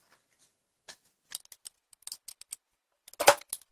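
Light clicks and clacks of pump-shotgun parts being handled as the polymer forend is worked back onto the action bars, growing louder, with several sharp knocks near the end.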